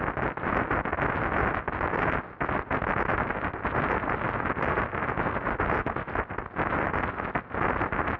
Sound effects > Objects / House appliances
Error TV Noise 2
Error, Noise, Radio, TV